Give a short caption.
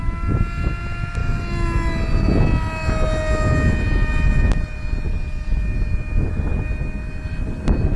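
Electric RC plane's 2200kv brushless motor spinning a 6x4 propeller in flight.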